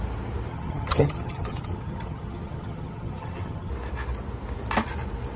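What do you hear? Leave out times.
Light handling noise of bare exhaust-fan motor lead wires being twisted together by hand. There are a few small clicks.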